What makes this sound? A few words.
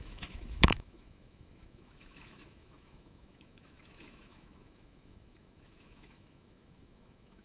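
boat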